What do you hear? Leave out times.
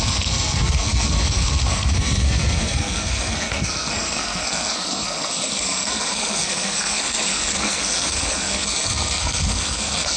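Water spilling over a small concrete weir and rushing into the pool below, a steady rush of running water.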